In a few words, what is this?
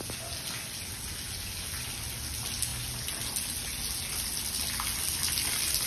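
water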